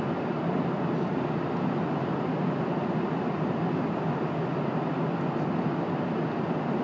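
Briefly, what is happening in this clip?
Steady cabin noise of an airplane in flight, the even rush of its engines and the air streaming along the fuselage, while the plane descends.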